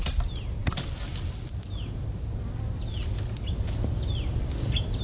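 Outdoor field sound: repeated short falling chirps from a bird, over a restless low wind rumble on the microphone and brief rustling noises every second or so.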